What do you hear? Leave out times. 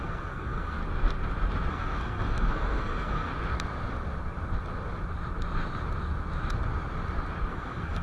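Strong wind buffeting the microphone over a fishing boat's engine running steadily, with rough sea washing along the hull.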